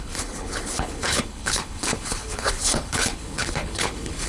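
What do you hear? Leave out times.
A deck of cards being shuffled by hand.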